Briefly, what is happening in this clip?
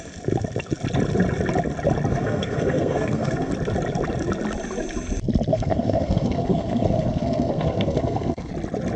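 Muffled underwater rushing and bubbling heard through a GoPro's waterproof housing during a scuba dive. The sound is steady but shifts abruptly several times.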